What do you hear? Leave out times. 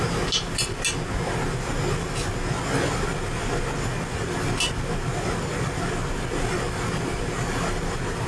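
Steady low rumble of a commercial kitchen's gas range and ventilation.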